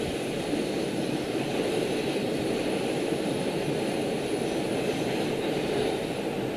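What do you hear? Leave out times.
MBTA Orange Line subway train running, heard from on board: a steady rumble of wheels on rails that grows gradually louder.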